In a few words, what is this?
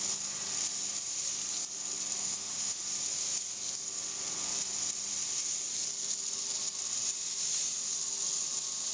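coffee roaster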